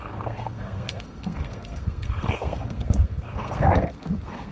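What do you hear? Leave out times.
Two Pudelpointers squabbling over a bone: on-and-off dog growls and scuffling.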